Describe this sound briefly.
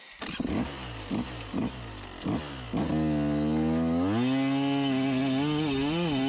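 2020 Beta 200RR two-stroke dirt bike engine on a steep hill climb. It gives a few short revs first.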